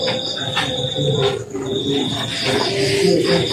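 Crickets trilling, a steady high-pitched trill with a second, pulsing note just above it.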